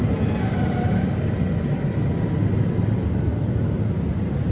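Steady low background rumble with no distinct knocks or clicks.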